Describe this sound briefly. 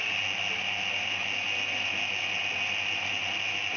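Countertop blender running steadily as it blends a thick white sauce in its glass jar.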